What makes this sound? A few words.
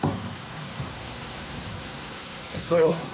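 knock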